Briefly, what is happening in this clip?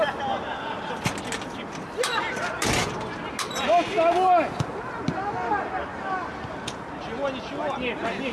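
Footballers shouting to each other on an outdoor pitch, with a few sharp thuds of the ball being kicked.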